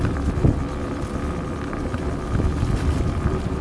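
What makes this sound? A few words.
wind noise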